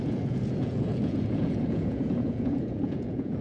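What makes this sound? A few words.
freight train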